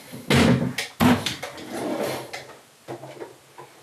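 Two sharp knocks of kitchen units being shut, about half a second and just over a second in, followed by quieter handling and rummaging at the counter.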